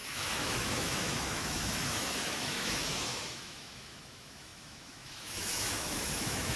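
Ocean waves breaking on the shore: one wave surges in just after the start and dies away about three and a half seconds in, and the next surges in at about five and a half seconds.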